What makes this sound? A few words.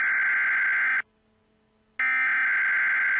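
alert tone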